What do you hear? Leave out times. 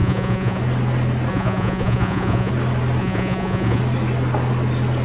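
Steady low machine hum with a faint hiss, as of a fan running in a small room.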